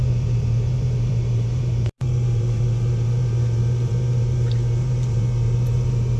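A steady low hum, cut off for a split second about one and a half seconds in.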